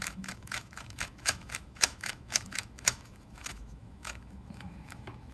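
Rubik's Cube layers being turned over and over, a quick run of plastic clicks about four or five a second. After about three seconds the clicks thin out to a few fainter ones as the cube comes out solved.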